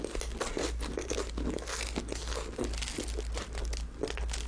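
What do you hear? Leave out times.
Close-miked biting and chewing of sheets of edible colored paper.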